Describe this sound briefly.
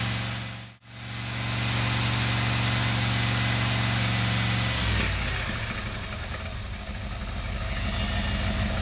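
1969 Corvette's 350 Chevy small-block V8 running at idle.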